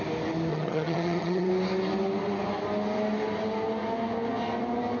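Electric kitchen blender motor running steadily as it grinds soaked soybeans with water. Its whine rises slowly in pitch over a few seconds.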